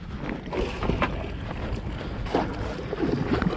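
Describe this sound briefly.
Irregular water splashing as a hooked chum salmon is reeled in to the wall on a spinning reel, over a steady low rumble of wind on the microphone.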